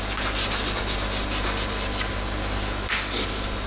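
Chalk scratching on a chalkboard as a word is written by hand, with a sharper tap about three seconds in.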